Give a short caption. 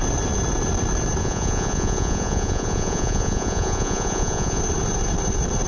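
Helicopter in flight: turbine engines and rotors running steadily, a constant high whine over a dense rotor drone.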